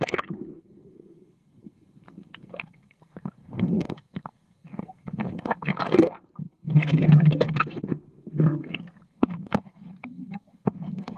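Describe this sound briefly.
Muffled water sloshing and gurgling, heard through an iPhone's waterproof housing as it dips in and out of the water, with irregular knocks and scrapes from handling the case.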